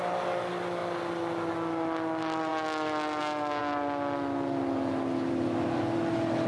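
Christen Eagle aerobatic biplane's piston engine and propeller droning steadily as it flies past low, the pitch sliding slowly down as it goes by.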